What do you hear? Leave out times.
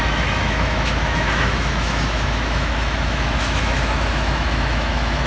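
Heavy diesel engines of cranes and trucks running steadily with a low rumble.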